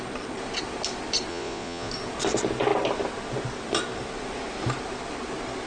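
Small metallic clicks and light clatter of a Phoenix Arms HP22A pistol frame and its small parts being handled during reassembly, with a busier run of clicks and brief ringing about two to three seconds in.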